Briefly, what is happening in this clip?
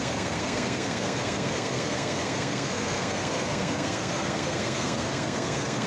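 Water rushing steadily over a row of small rock-ledge cascades into a pool: an even, continuous splashing rush.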